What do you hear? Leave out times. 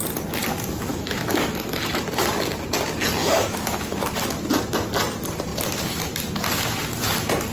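Tissue paper and packaging crinkling and rustling in handling while a gift box is unpacked and a fabric travel bag is handled.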